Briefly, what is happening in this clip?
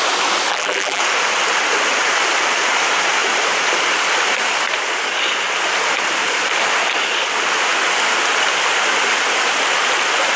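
A shallow, rocky mountain stream running over riffles and around rocks: a steady rush of water.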